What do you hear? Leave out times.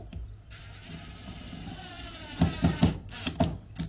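Cordless DeWalt impact driver driving a screw into plywood.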